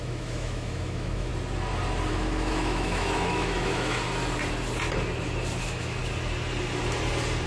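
Steady low machine hum on a repair bench, with one sharp click about five seconds in and faint rustling as a tissue is rubbed over the circuit board.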